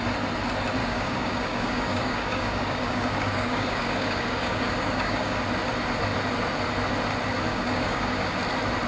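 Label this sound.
lathe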